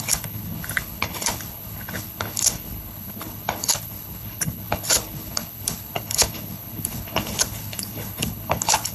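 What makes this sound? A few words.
plastic mould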